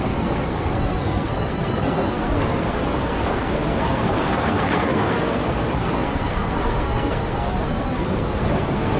Sound of the waves, On the bank
Zoom H2n MS+XY
Gushan District, Kaohsiung City, Taiwan, 22 November 2016